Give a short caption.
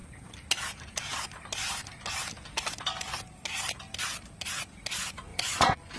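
Hands rubbing and kneading marinade into a whole raw chicken in a stainless steel bowl, in irregular wet rubbing sounds.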